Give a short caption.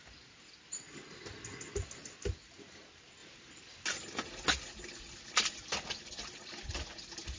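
Water running and splashing, with scattered clicks and knocks throughout, as of something being handled in water.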